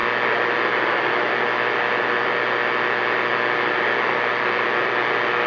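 CB radio receiver static from the speaker on an open channel between transmissions: a steady hiss with a faint steady tone mixed in.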